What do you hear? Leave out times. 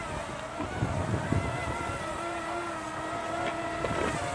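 Parrot Swing drone's small propellers whining steadily in flight, the pitch wavering slightly as the motors adjust.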